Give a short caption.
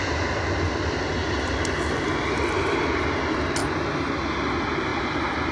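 Airbus A320 airliner's jet engines as it touches down and rolls out.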